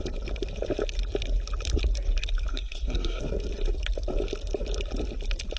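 Bubbling, gurgling water with irregular pops over a deep, steady rumble: an underwater ambience.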